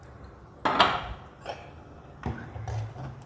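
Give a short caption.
Kitchen utensils clinking and knocking.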